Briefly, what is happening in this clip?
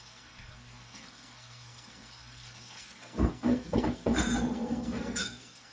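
Clinks, knocks and scrapes of a metal utensil and a sauce jar on a pizza pan as pizza sauce is spread over the dough, coming in short clusters over a steady low hum and hiss.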